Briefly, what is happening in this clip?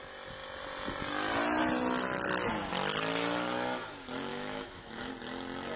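Engine of a radio-controlled model airplane flying overhead, a droning propeller note.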